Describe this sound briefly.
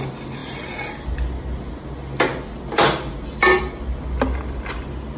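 A serving spoon clinking and scraping against the biryani pot as the cooked rice is dished out: several sharp clinks spread out.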